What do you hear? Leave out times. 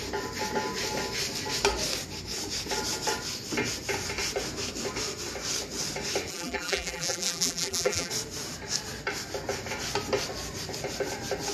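A hand-held abrasive pad rubbing over an engraved metal wheel hub in quick, repeated back-and-forth strokes. It is wiping the black finish off the raised engraving so that the design stands out against a blackened background.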